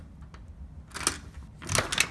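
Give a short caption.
Scattered clicks, knocks and footfalls as a door is opened by its brass knob.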